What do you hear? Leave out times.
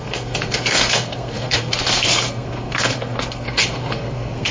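Scattered light clicks and brief crinkles of plastic ramen seasoning sachets being handled and opened while dried vegetable flakes are put in to soak.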